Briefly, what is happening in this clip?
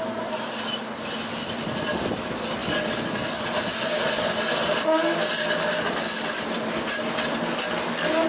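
TTC Flexity Outlook streetcar rounding a tight loop track and drawing near, growing louder.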